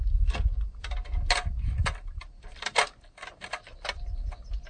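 Irregular sharp clicks and light knocks, about half a dozen, over low wind rumble on the microphone that dies away after about two seconds.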